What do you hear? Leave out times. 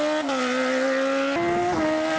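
Race cars driven flat out past the roadside one after another, engines revving high and dropping back through gear changes. First a small rally car.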